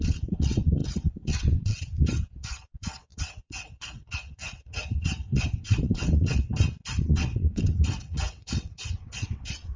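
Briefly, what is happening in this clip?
Socket ratchet clicking in rapid, even strokes as it turns a rear brake caliper bolt.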